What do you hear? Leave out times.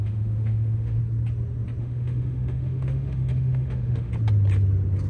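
Running footsteps of two joggers on pavement.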